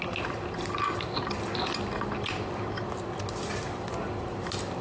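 Scattered soft clicks and cracks from cooked crab legs being handled and broken apart in their shells by hand. The clicks are spread out, a few at a time, with a slightly sharper one midway and another near the end.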